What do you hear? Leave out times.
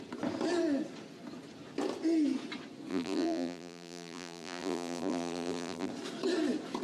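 Tennis rally on a clay court.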